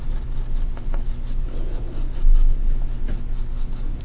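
Watercolour brush bristles stroking wet paint across watercolour paper: soft, scratchy brushing with a few faint ticks, over a steady low hum.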